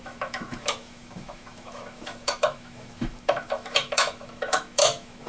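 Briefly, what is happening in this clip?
Pliers and other metal hand tools clinking and clicking against the metal frame of an electric wheelchair: a string of light, irregular metallic clicks.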